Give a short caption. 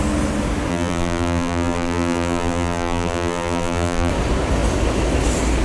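Heavy highway traffic.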